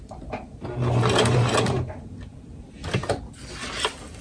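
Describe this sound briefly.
Domestic sewing machine stitching a zipper onto vinyl in short runs.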